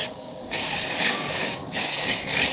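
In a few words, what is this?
spray can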